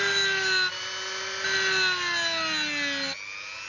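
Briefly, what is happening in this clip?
Rotary tool with a thin abrasive cut-off disc cutting a slot into a small cast brass lure body. The motor's whine sags in pitch as the disc bites into the brass, over several stretches that stop abruptly, with a hiss of disc on metal. Rubbing and handling noise come before and after it.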